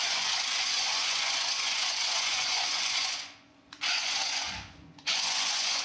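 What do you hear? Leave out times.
Toy RC stunt car's small electric motors and plastic gearboxes whirring as its roller wheels drive and spin it across a concrete floor.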